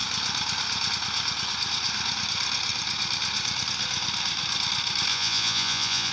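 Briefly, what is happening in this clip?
Two-wheel power tiller's single-cylinder diesel engine running steadily with a rapid, even chugging, under load as it drags a leveling plank over tilled soil.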